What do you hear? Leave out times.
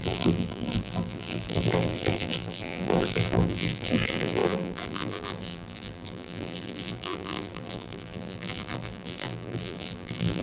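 Irregular light clicks, taps and rustling from gloved hands handling the plastic wiring harness, connectors and metal fittings in a Mercedes Sprinter engine bay, with the engine off.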